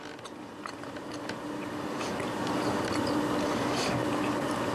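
A man chewing a bite of chicken, with a few light clicks of a fork on a plate, over a steady background hum that slowly grows louder.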